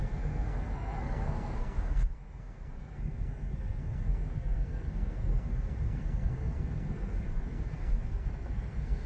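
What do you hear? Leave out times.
Car driving in city traffic.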